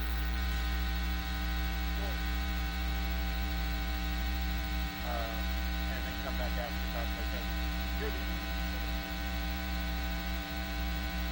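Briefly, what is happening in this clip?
Low, steady electrical mains hum with many overtones, with faint snatches of distant voices now and then.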